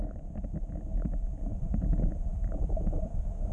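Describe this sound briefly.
Muffled low rumble and gurgling of creek water around a camera held underwater, with scattered small clicks and knocks. The sound turns dull.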